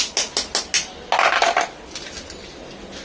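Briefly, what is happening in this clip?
Eggs and a clear plastic egg tray being handled.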